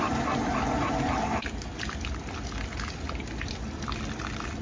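A bulldog panting quickly, about five breaths a second, which stops suddenly about one and a half seconds in. Then water from a garden hose runs and splashes over the dog's head and drips off its coat as it is rinsed.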